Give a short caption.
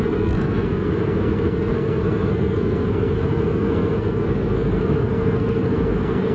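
Steady road and engine noise of a Subaru WRX driving at highway speed, heard from inside the cabin as a low hum.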